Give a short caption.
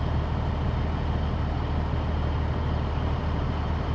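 Diesel semi truck idling steadily.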